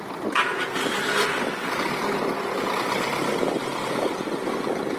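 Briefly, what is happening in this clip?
MG M-type Midget's small 847 cc four-cylinder engine running steadily as the open two-seater pulls away and drives off across grass.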